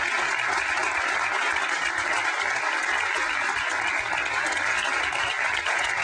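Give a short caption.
A large seated audience applauding steadily, many hands clapping at once.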